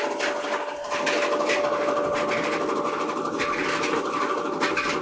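White Westinghouse clothes dryer running with a steady hum and a fast, continuous rattle. The owner takes the rattle not for the worn drum bearing but for a wheel he mounted to keep the drum from going too far back.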